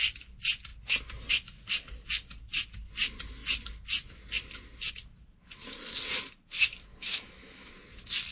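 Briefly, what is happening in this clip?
Screwdriver turning the washer screw out of a faucet stem.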